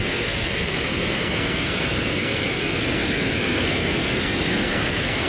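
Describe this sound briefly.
Waterfall with a drop of about three to four metres, its falling water making a steady, even rush.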